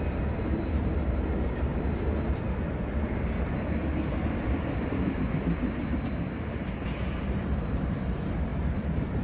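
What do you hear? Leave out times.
A lashup of Union Pacific diesel-electric locomotives passing close by, engines running with a deep steady rumble over the sound of wheels on the rails.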